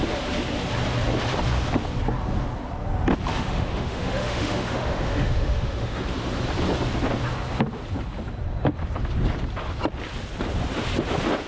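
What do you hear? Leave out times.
Wind buffeting a helmet-mounted camera's microphone while wakeboarding, over the rush and spray of the board cutting across the water, with a few sharp knocks.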